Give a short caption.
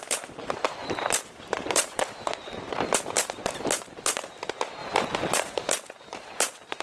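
Firecrackers going off in rapid, irregular succession.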